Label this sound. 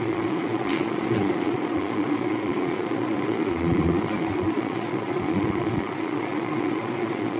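machine hum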